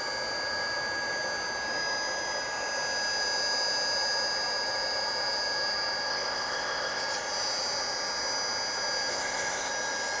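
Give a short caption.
Hand-held plastic extrusion welder's hot-air blower running steadily, a high whine over a hiss. It is preheating the plastic hull until the surface goes soft enough to weld.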